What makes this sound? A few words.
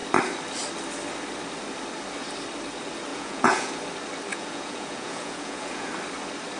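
handling noise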